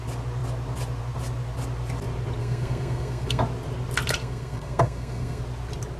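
Doenjang jjigae being ladled from a pot into a bowl: soft wet splashing and a few light clinks of the ladle against the pot in the second half, over a steady low hum.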